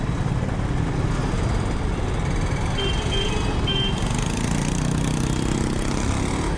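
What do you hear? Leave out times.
Motorcycle engine running as it is ridden through traffic, making an abnormal sound that an engine-oil change has not cured; the rider fears an engine problem.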